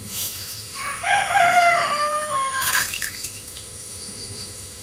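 A rooster crows once, a single call about two seconds long that starts about a second in and falls in pitch toward its end. Under it, a thin stream of cooking oil trickles faintly onto sugar in a plastic bowl.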